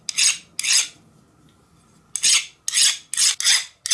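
Hand file scraped in short strokes across the teeth of a hardened steel gear: three strokes, a pause of about a second, then five more. The file skates off without biting, a sign that the heat treatment hardened the gear.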